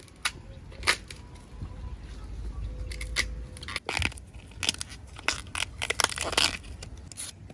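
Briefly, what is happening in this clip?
Cleaver shaving and chopping a young bamboo shoot on a wooden chopping block: a long run of sharp, irregular knife strikes.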